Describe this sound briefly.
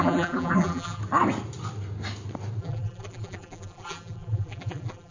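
A Labrador and a Beagle play-fighting.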